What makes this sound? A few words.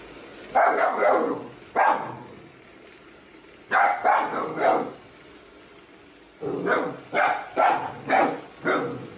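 dog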